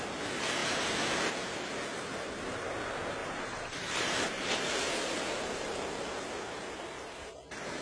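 Water rushing and splashing as a large body moves through a river, swelling louder twice, with a brief cut-out near the end.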